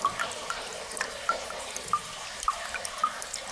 Volmerange-les-Mines, France - Into the mine
Into the underground mine, there's often this ambience with soft water flowing from everywhere. We are here in an extremely hard to reach underground mine, called mine Kraemer.